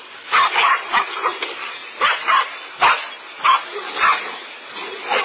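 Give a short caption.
Several dogs barking at a snake they are harassing.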